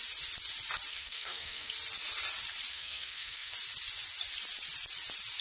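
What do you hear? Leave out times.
Chopped onion and small whole baby onions sizzling in a spoonful of hot oil in a frying pan: a steady frying hiss.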